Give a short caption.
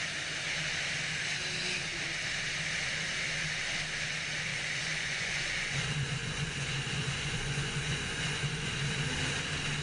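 A car cruising at highway speed: a steady engine drone under wind and road noise.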